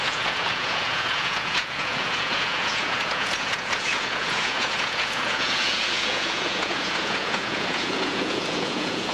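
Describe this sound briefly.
Steam locomotive hauling a short passenger train past at speed, its steady running noise mixed with the clicking of wheels over rail joints as the coaches go by.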